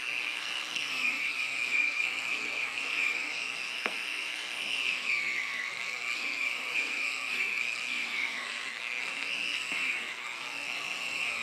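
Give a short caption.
Electric power tool working wood, a high-pitched whine that dips and rises in pitch as the load changes, with a few light knocks.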